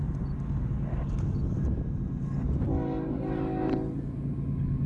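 Horn of an approaching diesel locomotive sounding one chord blast of about a second, about three seconds in, over the steady low rumble of the oncoming train.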